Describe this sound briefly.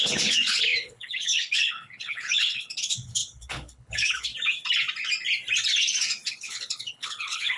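A group of budgerigars chirping and warbling in a dense, busy chatter, with a few short lulls.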